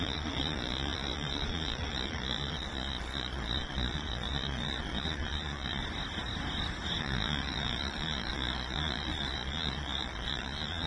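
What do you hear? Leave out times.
Chorus of crickets chirping steadily in fast, even pulses, over a low steady rumble.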